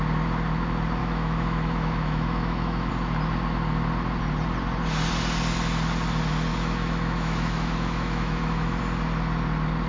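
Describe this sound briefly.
Level crossing warning alarm sounding continuously while the barriers are down, a steady tone that warns a train is approaching.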